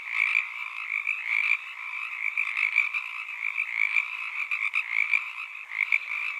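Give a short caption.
A chorus of many frogs calling together, a dense pulsing layer of calls with no break.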